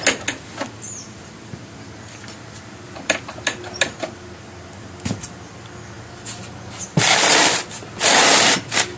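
Light metallic clicks and taps of hand tools working on a motorcycle's rear brake caliper during brake bleeding, then two short, loud hissing rushes about a second apart near the end.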